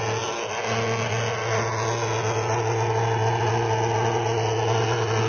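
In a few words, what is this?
thermal fogger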